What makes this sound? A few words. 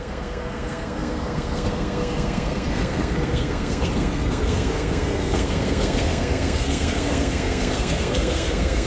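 freight train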